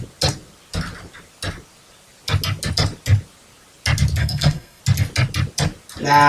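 Computer keyboard typing in short bursts of keystrokes separated by pauses.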